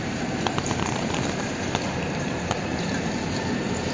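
Steady rain hiss with scattered small drips and ticks.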